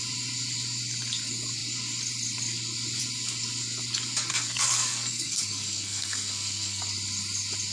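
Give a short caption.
Hands tearing a roti and working it into soft semolina on a steel plate.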